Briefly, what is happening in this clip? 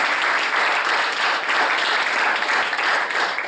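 Audience applauding.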